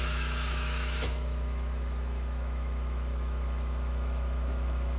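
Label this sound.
tire changer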